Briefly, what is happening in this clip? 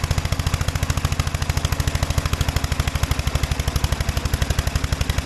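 Wheel Horse garden tractor engine running steadily with a rapid, even exhaust beat, belt-driving a large cordwood saw blade that spins free. The owners judge the blade is being spun too fast to be used safely.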